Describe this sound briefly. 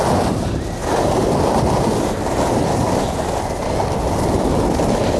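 Wind rushing over the microphone and skis hissing over groomed snow during a downhill run, the noise swelling and fading with the turns.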